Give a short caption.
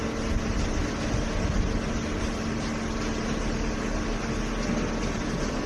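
A horizontal hydraulic cardboard baler and its feed conveyor running, giving a steady machine drone with a constant hum.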